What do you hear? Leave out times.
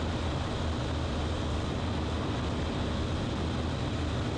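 Cessna 140A's four-cylinder piston engine and propeller running steadily in cruise, heard as a loud, unchanging drone inside the cabin.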